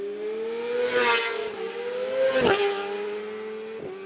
Jacksons Ln, Scarborough, UK - Gold Cup 2020 ...
Gold Cup 2020 ... 600 odds practice ... dpa bag MixPre3 ...